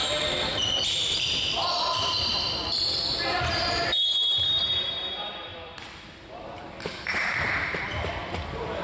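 A basketball being bounced on a gym floor with voices calling out across the court, the sounds echoing in a large sports hall.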